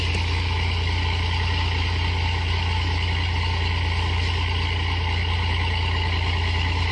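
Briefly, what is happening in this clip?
Engine-driven crop sprayer running steadily to pump pesticide spray through a hose to the lance, with a constant low hum and a steady high hiss.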